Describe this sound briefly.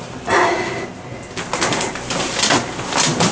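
Thin copper tubing being handled and wound around a wooden pole: irregular light clinks, knocks and scrapes of the metal coils against each other and the wood.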